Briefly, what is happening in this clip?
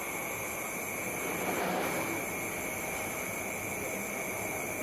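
Jet airliner on approach, heard as a steady distant rumble.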